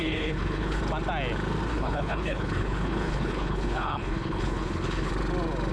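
ATV engine running steadily under way, heard from the rider's seat.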